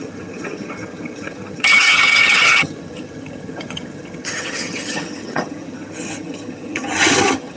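Tableware clinking and clattering in a few short bursts, the loudest about one and a half seconds in and lasting about a second, with a sharp single click near the middle: chopsticks being laid down and a glass of iced drink being handled.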